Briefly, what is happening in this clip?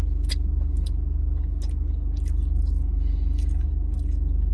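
A person chewing garlic fries and licking his fingers, with scattered short clicks and rustles from the plastic fries container. A steady low hum runs underneath in the car cabin.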